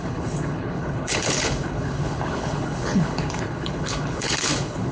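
A dog in a wire crate making two short scuffling, rustling noises, about a second in and again near the end.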